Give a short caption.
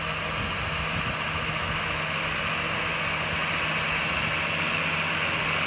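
International Harvester tractor engine running steadily under load while pulling a New Holland small square baler through a hayfield. The sound changes abruptly in level and tone a few times.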